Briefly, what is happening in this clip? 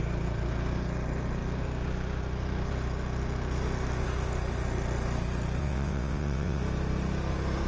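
Bajaj Dominar 400's single-cylinder engine running under way.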